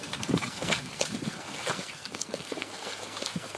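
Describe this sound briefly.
Small waves lapping and splashing irregularly at the shore.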